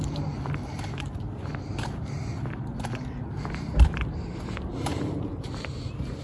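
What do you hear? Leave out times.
Footsteps on pavement.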